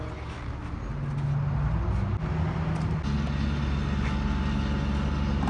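Vehicle engine running steadily at idle, a low hum that shifts slightly in pitch a few times, with a short knock near the end.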